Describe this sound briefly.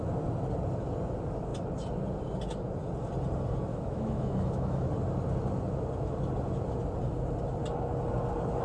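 Steady road and engine noise inside a moving vehicle's cabin at freeway speed, a constant low rumble with a faint hum.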